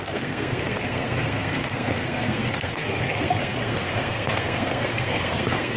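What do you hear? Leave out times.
Stream water running steadily.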